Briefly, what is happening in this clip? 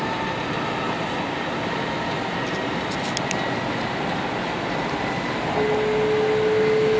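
Cabin running noise of an N700 series 8000 Kyushu Shinkansen train moving off after a station stop.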